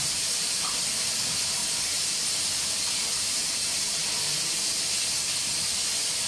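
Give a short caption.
A steady background hiss.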